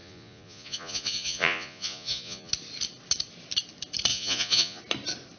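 A cucumber being peeled with a blade: a quick, irregular run of short scraping strokes, about four a second, starting about half a second in and stopping near the end.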